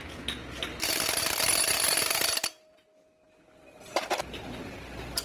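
Corded electric impact wrench hammering on the output flange nut of a truck gearbox in a burst of about a second and a half that cuts off suddenly. A couple of sharp metal clanks follow about four seconds in.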